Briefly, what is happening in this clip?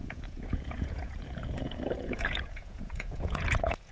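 Muffled underwater water noise heard through a camera housing: water rushing and bubbling as the camera moves through kelp.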